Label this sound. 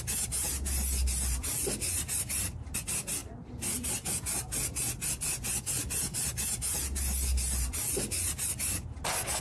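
spray can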